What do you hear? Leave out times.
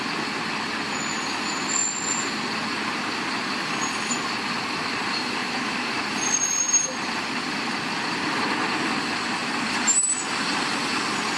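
Single-deck diesel buses at a bus station, running as a steady engine and traffic noise.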